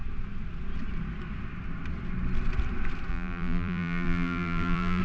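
Street traffic heard from a moving bicycle, with wind rumble on the camera's microphone. A faint steady whine comes in about halfway through.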